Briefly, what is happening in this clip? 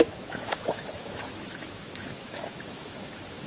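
Hands groping and splashing in shallow muddy water.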